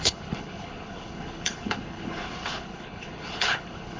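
Hammer striking the cap of a scythe peening jig once, about a quarter second in: a single sharp, loud blow, peening the blade's edge thin with the jig's number two cap. Then a few faint knocks and rustles as the steel blade is handled.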